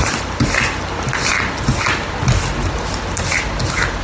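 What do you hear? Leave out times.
Sealed plastic bag of paint crinkling and rustling faintly as fingers press and smush the paint around inside it, a string of small irregular crackles.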